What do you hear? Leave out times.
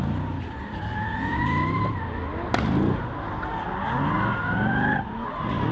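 Two drift cars' engines revving hard, rising and falling in pitch over and over, with tyres skidding through a tandem drift run.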